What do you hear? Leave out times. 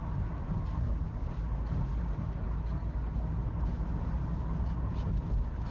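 Road and engine noise inside a moving car's cabin: a steady low rumble.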